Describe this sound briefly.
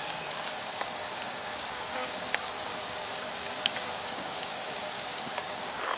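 Steady high-pitched chorus of forest insects.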